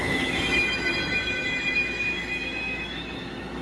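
Tze-Chiang express train's wheels squealing as it brakes to a stop. It is a high squeal of several tones that starts suddenly, holds steady and fades out near the end, over a low rumble.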